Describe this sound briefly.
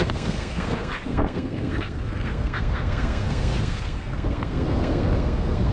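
Skis running fast over chopped-up snow, with wind buffeting the camera microphone in a steady low rumble. Through it come sharp knocks and scrapes as the skis hit bumps.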